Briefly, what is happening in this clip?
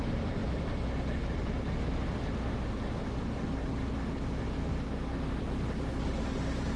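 Large diesel harvest machinery running steadily: a loud low drone with a steady hum.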